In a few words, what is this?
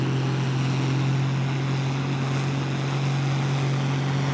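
tractor engine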